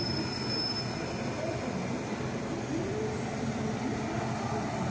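Electric locomotive moving slowly up to a passenger train's luggage coach for coupling: steady locomotive and rail running noise, with no coupling clash heard.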